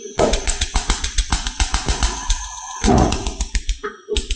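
Gas burner igniter clicking rapidly, about seven sharp clicks a second, in a long run and then two short runs.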